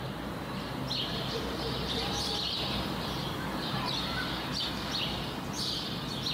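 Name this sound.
bird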